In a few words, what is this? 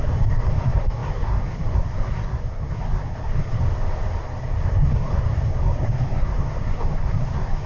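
aircraft engine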